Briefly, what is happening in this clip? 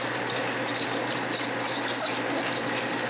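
Puppies giving a few short, high whimpers.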